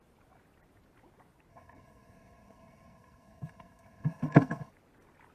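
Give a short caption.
A hooked bream splashing at the surface as it is drawn in.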